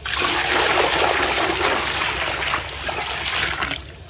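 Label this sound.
pouring water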